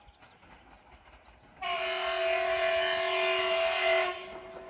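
Horn of an approaching Class 755 bi-mode multiple unit, sounded as one steady blast of about two and a half seconds, starting a little under two seconds in.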